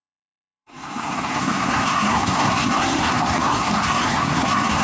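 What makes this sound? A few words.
water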